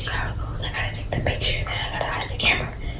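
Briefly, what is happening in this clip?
A girl whispering to the phone close to the microphone, in short phrases with brief pauses.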